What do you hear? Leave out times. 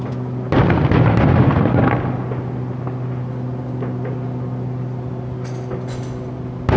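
Aerial firework shells bursting, heard from a distance.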